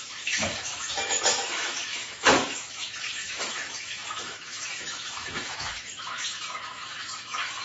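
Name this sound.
faucet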